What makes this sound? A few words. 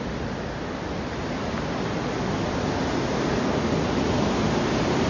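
rushing water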